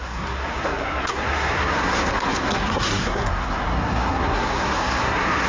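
A few sharp metallic clinks of hand tools working a ball joint separator on a suspension ball joint, over a steady background rumble.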